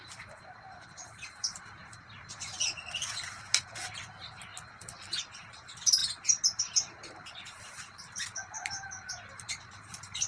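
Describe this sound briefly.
Stiff cardboard being handled and folded into a box: scattered clicks, taps and rustles as the panels are bent along their creases and pressed together.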